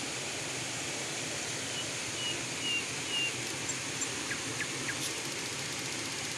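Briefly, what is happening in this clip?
Steady rush of a small river's flowing water, with a few short high chirps and light taps over it.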